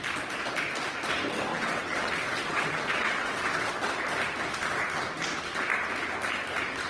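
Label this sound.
applause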